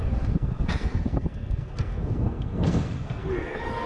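Running footsteps and impacts of a parkour runner taking a run-up and jumping at a wall for an arm jump (cat leap): three sharp thuds about a second apart over a heavy low rumble from the moving GoPro.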